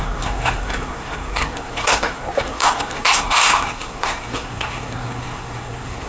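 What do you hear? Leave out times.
Thin clear plastic cups and containers clicking and clattering as they are handled and set down on a table.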